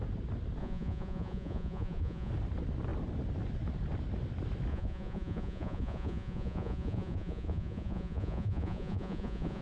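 Wind buffeting an action camera's microphone on a fast bicycle descent: a loud, steady low rumble with a rough, gusty flutter.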